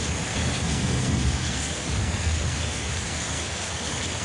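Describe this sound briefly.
Steady rain falling.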